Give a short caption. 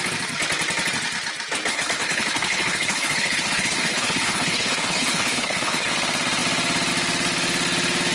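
Small gasoline engine of a hydraulic log splitter running steadily, warming up after a cold start in freezing weather without starting fluid, its oil still thick.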